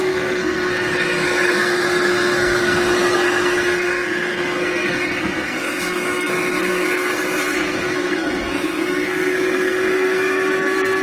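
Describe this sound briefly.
Rug Doctor carpet cleaner running, its motor giving a steady hum as the upholstery hand tool rinses and sucks the cleaner back out of a cloth seat. The pitch wavers slightly as the tool is drawn across the fabric.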